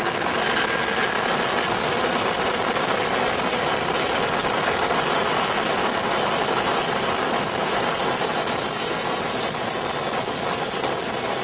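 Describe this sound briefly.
Sport motorcycle engine accelerating and shifting up through the gears.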